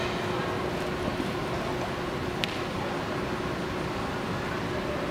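Steady low rumble of a large indoor riding arena's room noise, with a faint steady hum and one sharp click a little under three seconds in.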